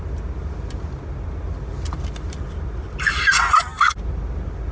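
A woman's short, loud, high excited squeal about three seconds in, over a steady low rumble inside a car. Sharp plastic clicks of a CD jewel case being handled come at the start and just after the squeal.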